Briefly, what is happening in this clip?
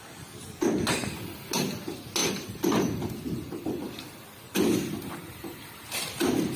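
Irregular heavy metal bangs, about ten in all, each with a short ring: hammer blows on the steel frame and sheet-metal body panels of a bus being stripped for scrap.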